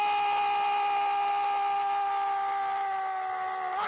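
A radio football commentator's long held goal cry ('goooool'), one loud, steady shouted note sustained for several seconds and sagging slightly in pitch, breaking off about four seconds in. It marks a goal just scored.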